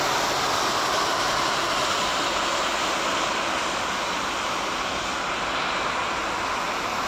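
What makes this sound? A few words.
jet aircraft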